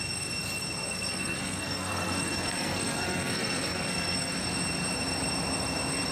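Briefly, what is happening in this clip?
Steady high-pitched insect drone.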